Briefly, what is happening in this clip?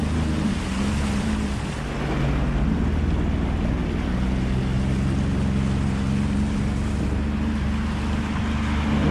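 Jet ski engine running while cruising, with rushing water and wind noise.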